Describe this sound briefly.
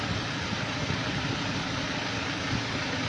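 Steady low hum with hiss, with faint irregular scratches of a pen writing on paper.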